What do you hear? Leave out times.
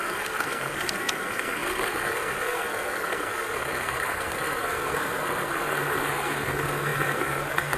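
Garden-scale model train running along its track, a steady rolling and running noise picked up close by the train-mounted camera.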